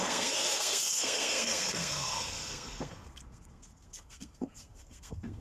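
Stanley electric miter saw starting up and cutting through a pine strip, then its motor winding down with a falling whine over about two seconds. Afterwards come a few light knocks of the wood being handled.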